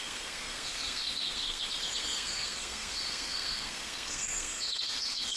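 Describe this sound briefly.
Birds calling: many short, high chirps, rapid trills and brief whistles scattered throughout, over a faint steady background hiss.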